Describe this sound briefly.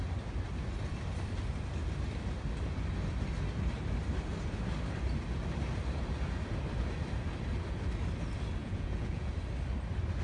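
Union Pacific freight train with diesel locomotives approaching and passing close by.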